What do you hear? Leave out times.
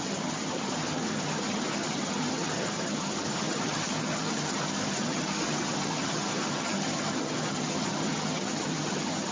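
Plastic-flake color sorting machine running: a steady, even hiss, strongest in the highs, growing slightly louder over the stretch.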